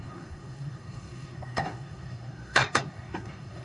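A few sharp clicks and knocks, the loudest pair about three quarters of the way through, over a faint steady hum.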